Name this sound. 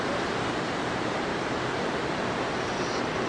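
ambient noise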